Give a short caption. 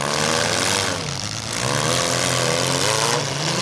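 Engines of several compact demolition derby cars running hard, their revs rising and falling over and over as they push and maneuver against each other.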